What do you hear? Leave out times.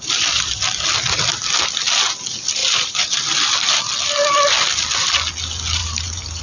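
Irregular rustling and crackling of leafy vines being handled at close range, with scattered small clicks and crinkles.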